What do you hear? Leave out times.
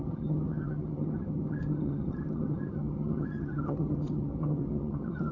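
Running noise inside a State Railway of Thailand sleeper express carriage: a steady rumble of the wheels on the rails.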